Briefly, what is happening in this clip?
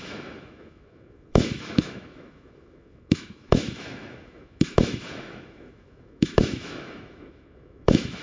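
Lesli Showbrick Mixed 19, a 19-shot 25 mm consumer firework cake, firing shot after shot.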